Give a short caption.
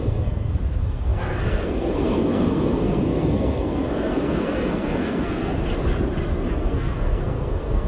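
Wind blowing hard across the microphone, with surf washing up on the beach.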